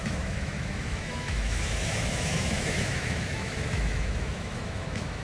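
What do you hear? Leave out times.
Wind buffeting the microphone in low rumbling gusts over the wash of sea waves on a rocky shore.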